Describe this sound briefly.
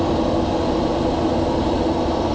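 Steady cockpit drone of a NASA ER-2 in high-altitude flight: noise from its turbofan engine and the airflow, with a steady multi-toned hum.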